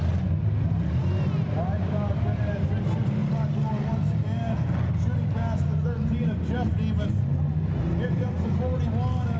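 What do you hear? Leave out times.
Several demolition derby compact cars' engines running and revving hard as the cars drive and ram each other on a muddy dirt track, with crowd voices shouting over the engine noise.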